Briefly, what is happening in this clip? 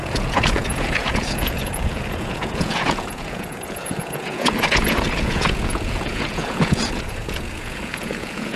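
Riding noise of a Haibike mountain bike descending a dirt trail: wind buffeting the camera microphone and knobby tyres rolling over dirt, broken by scattered sharp clicks and rattles from the bike and loose stones.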